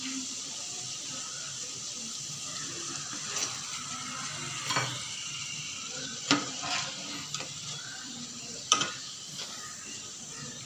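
Mutton keema vadas frying in hot oil in a kadai, a steady sizzle, with several sharp clinks of a wire mesh skimmer against the pan as the browned vadas are lifted out.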